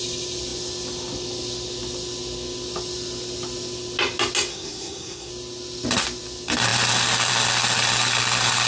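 Flux-core wire-feed welder arcing on the steel mower deck. Three quick arc strikes come about four seconds in and a brief one around six seconds, then a continuous weld run of about two and a half seconds with a low hum under it, which cuts off suddenly.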